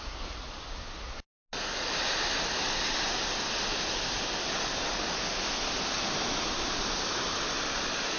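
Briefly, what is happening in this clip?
Sea surf breaking and washing up a sandy beach: a steady rushing wash.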